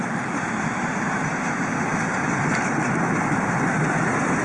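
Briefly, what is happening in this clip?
Battery-electric miniature-railway locomotive and its open passenger cars rolling along the track. A steady rolling noise grows gradually louder as the train comes closer and passes.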